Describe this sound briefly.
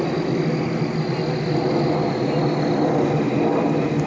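Steady night-time outdoor background.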